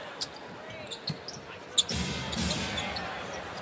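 Basketball arena sound during live play: the crowd's general noise, with a few sharp knocks of the ball bouncing on the hardwood court. The crowd noise grows louder about halfway through.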